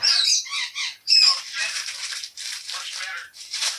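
A baby's high-pitched squeals and babble, mixed with the crackle of a plastic shopping bag being grabbed and crumpled by small hands, in irregular bursts.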